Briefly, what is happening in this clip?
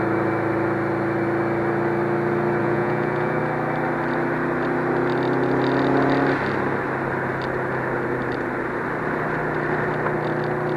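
Subaru WRX's turbocharged flat-four engine and road noise heard inside the cabin while driving, the engine hum rising and falling in pitch with the throttle.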